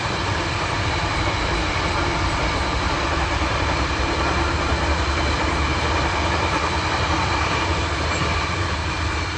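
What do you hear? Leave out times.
Freight train passing.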